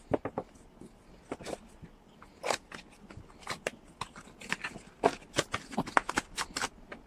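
Cardboard packaging of a tablet box being handled: many irregular taps, clicks and rustles as the box, its cardboard insert and the accessories inside are picked up and set down.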